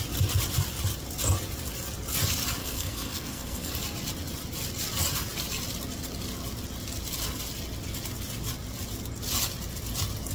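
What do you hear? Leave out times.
Gloved hand mixing thick pakora batter in a stainless steel bowl: soft, irregular stirring and rubbing with scattered light knocks against the bowl.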